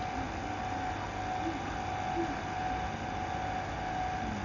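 Playback of an old open-reel video tape on a vintage Toshiba GV-201C recorder, heard through a television: a steady hiss with a constant thin tone running through it and a few faint, indistinct sounds.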